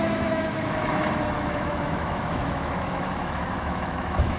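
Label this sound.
fire truck siren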